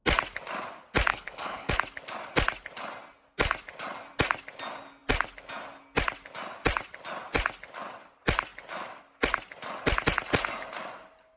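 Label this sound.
gunshot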